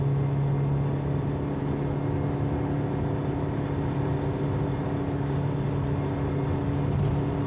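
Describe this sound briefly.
Saipa Quick's engine heard from inside the cabin under full acceleration from a standstill in sport mode, on a 0–100 km/h run.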